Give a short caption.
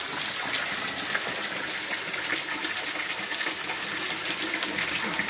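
Rain falling steadily in a storm: a constant rushing hiss with many fine taps of drops striking.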